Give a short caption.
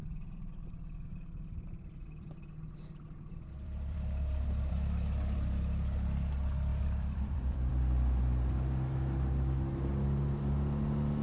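Outboard motor of a small boat running underway, with water rushing and splashing along the hull. The engine note holds steady.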